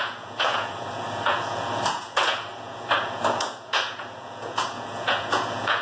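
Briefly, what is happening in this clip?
Air hockey puck clacking sharply and irregularly off plastic mallets and the table rails during a fast rally, over the steady low hum of the air hockey table's blower.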